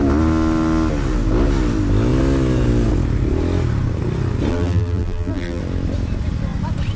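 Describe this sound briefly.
Enduro dirt bike engine revving up and down in repeated throttle bursts as the bike is worked slowly over rocks and down into a creek.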